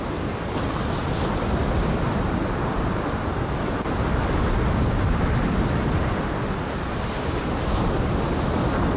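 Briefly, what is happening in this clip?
Storm surf breaking and rushing against the shore, with wind.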